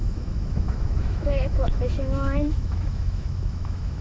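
A voice speaking briefly, with a single sharp click about two seconds in, over a steady low rumble.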